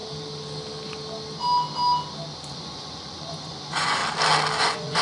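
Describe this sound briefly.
Electrosurgical vessel-sealing generator (LigaSure type): a faint steady tone while the handpiece seals a bleeding vessel.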